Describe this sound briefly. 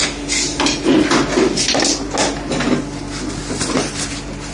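Hard plastic parts of a toy ride-on motorcycle being handled and set down.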